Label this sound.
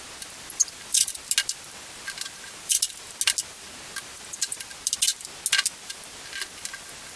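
aluminium tape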